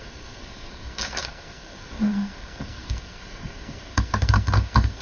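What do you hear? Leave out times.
Light clicks, taps and handling noises of hands working with craft pieces on a cutting mat.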